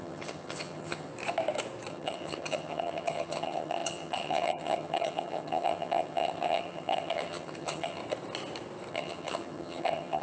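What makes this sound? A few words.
fingernail tapping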